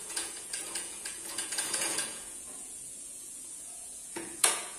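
Clicking and small knocks at a sewing machine as fabric is stitched and shifted under the presser foot, irregular and lasting about two seconds, then two sharp knocks about four and a half seconds in.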